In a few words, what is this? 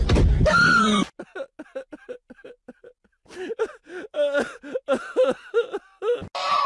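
toddler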